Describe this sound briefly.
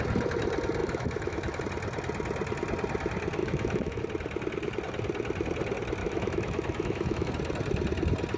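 Two-wheel walking tractor's engine running steadily as the tractor travels.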